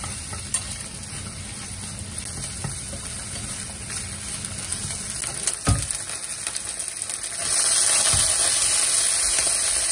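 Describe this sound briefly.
Garlic and chili sizzling gently in oil in a frying pan.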